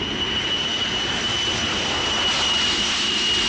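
Jet airliner's engines at takeoff power as it climbs out: a loud, steady roar with a high whine running through it, swelling a little in the first second or two.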